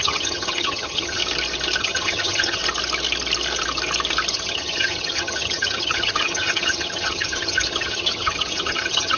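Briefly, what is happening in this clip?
Steady splashing and trickling of moving aquarium water, with a dense fine crackle of small drops.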